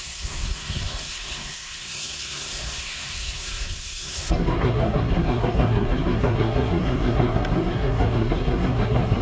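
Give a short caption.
Aerosol spray-paint can hissing as steel roller stands are sprayed black, with wind rumbling on the microphone.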